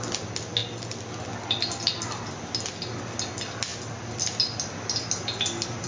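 Cooking oil sizzling and crackling in a pan on the stove, with frequent sharp pops over a steady low hum.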